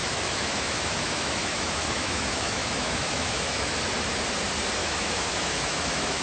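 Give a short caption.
Four-tier, 40 m waterfall pouring into a rocky pool: a steady, even rush of falling water.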